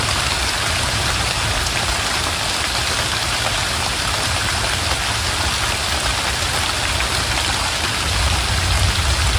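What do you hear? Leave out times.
Steady rain falling during a thunderstorm.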